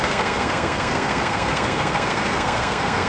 Málkov, Czech Republic - Nástup mine - Conveyer belt
The sound at the start of the coal's long (sometimes kilometers) conveyer belt journey to the grinding plant. Here the lumps are crushed to a uniform 6cm size appropriate for burning in power stations